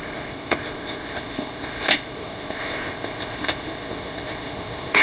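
A few sharp hard-plastic clicks and knocks as a Jeep Wrangler JK's plastic grille and its turn-signal lamp are handled and worked loose, with a single sharp click midway and a louder cluster of knocks near the end.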